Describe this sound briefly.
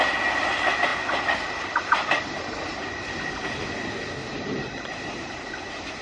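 Twin ALCO WDG3A diesel locomotives, with 16-cylinder ALCO 251 engines, pass with a heavy low engine rumble while hauling a passenger train up a gradient. The coaches follow with rapid clickety-clack of wheels over rail joints.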